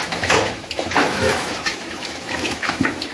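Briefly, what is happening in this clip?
Young pigs grunting and snuffling as they root in the dirt, with a few short louder calls.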